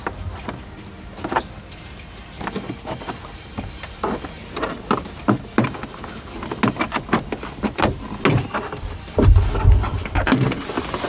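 Plastic retaining clips popping loose as the upper liftgate trim panel of a 2022 Hyundai Santa Fe is pried and pulled off: a string of sharp clicks and snaps, growing busier past the middle, with a dull thump about nine and a half seconds in.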